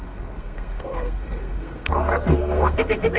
Nazarè, didjeridoo over the ocean
a young woman plays didjeridoo, looking at the ocean